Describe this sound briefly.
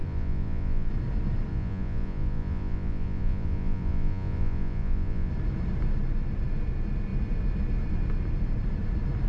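Steady cabin noise of a Boeing 787-9 airliner in flight: a constant low rumble of engines and airflow, with faint wavering tones above it.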